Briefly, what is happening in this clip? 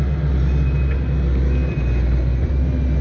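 Kubota SVL90-2 compact track loader's diesel engine running steadily as the machine grades dirt with its bucket.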